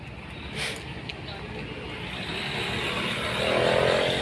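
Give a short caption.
Street traffic: cars passing on the road, several swelling up and fading away over a steady background noise.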